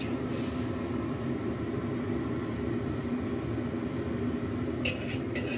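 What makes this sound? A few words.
spatula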